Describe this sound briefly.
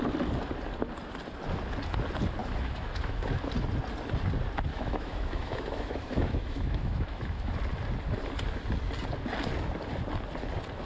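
Mountain bike riding over a dirt forest singletrack: wind buffeting the microphone over the rumble of the tyres, with irregular knocks and rattles as the bike goes over bumps.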